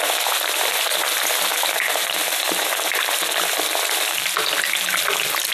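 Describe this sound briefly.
Cornstarch-coated mashed-potato patties frying in hot oil in a pan: a dense sizzle full of sharp crackles and pops.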